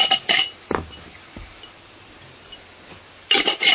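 Light, ringing clinks and clicks of a small hard object handled in the hands: a few at the start, one about a second in, and a louder pair near the end.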